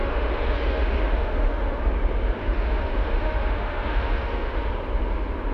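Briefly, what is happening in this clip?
Airbus A350-1000's two Rolls-Royce Trent XWB-97 turbofans at takeoff thrust during the takeoff roll: loud, steady jet noise with a heavy low rumble.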